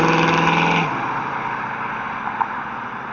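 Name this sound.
car engine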